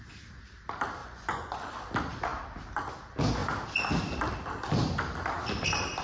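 Table tennis rally: the celluloid-type ball clicking back and forth off the bats and the table, starting about half a second in and coming faster later. A few short high squeaks are heard among the clicks.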